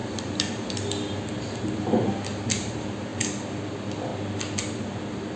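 Plastic Beyblade launcher parts being handled and pushed together, giving a scattering of small sharp clicks, about six of them.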